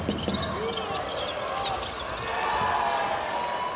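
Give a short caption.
Live basketball game sound: the ball bouncing on a hardwood court with repeated sharp knocks, shoes squeaking in short bursts, and players' and spectators' voices in a large hall.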